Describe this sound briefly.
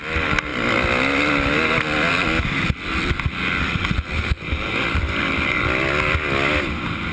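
A 250-class motocross bike's engine, heard from the rider's helmet camera, revving up and down with the throttle and gear changes through a race lap. The sound is choppy, with frequent brief dropouts.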